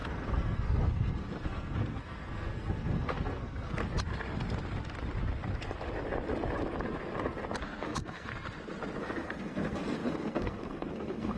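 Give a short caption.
Wind buffeting the microphone over the rolling noise of a mountain bike's tyres on a rough, stony track, with frequent sharp clicks and knocks.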